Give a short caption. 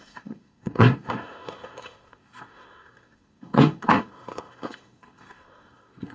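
Corner-rounder punch on a Stampin' Up! Envelope Punch Board pressed through card stock, sharp snapping clicks.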